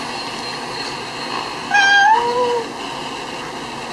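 Plush toy cat's recorded meow: one short meow about two seconds in, under a second long, its pitch held flat and then stepping rather than gliding.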